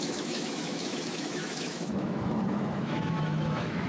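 Tap water running hard into a bathtub for about two seconds, then cutting out to a fainter background with a low hum.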